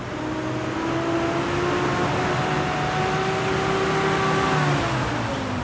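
SUV engine running under load as the vehicle drives, its pitch climbing slightly and then dropping near the end as it eases off, over a steady rush of tyre and road noise.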